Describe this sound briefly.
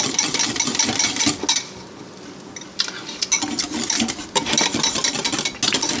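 Wire whisk beating a ketchup glaze in a ceramic bowl: a rapid run of wire clicks and scrapes against the bowl.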